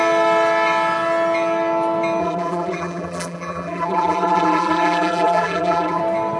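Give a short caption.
Locomotive multi-chime air horn sounding four long blasts with several steady tones together, over the rumble of a slow-moving freight train.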